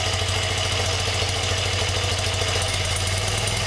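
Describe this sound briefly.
BMW R100RS air-cooled boxer twin idling steadily while its carburettors are adjusted and balanced on a vacuum gauge.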